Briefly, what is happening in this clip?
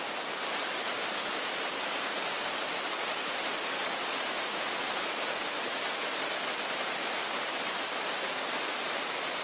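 Water pouring off the edge of a concrete roadside shelter and splashing down in a steady rushing hiss, with little low rumble and no change in level.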